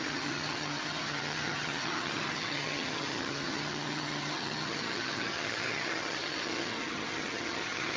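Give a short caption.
Upright vacuum cleaner running steadily as it is pushed over carpet.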